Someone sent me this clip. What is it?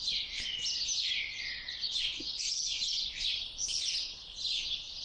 The third field-recording of sparrows with the Zoom H5. Post-processed with Audacity.
chirping, sparrows, bird, birds, forest, spring, tweet, birdsong, sparrow, chirp, nature, field-recording